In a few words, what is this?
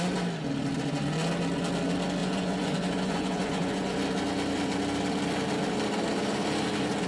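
race car engine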